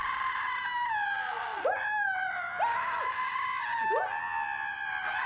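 A man screaming in fright, a high shrill scream broken off and started again about five times in a row, each one opening with a quick rise in pitch.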